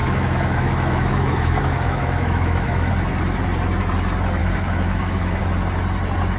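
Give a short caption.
Diesel engines of a mini bulldozer and dump trucks running steadily.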